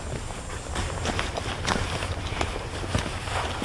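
Footsteps on dry, leaf-strewn ground, irregular steps from about a second in, over a steady low rumble.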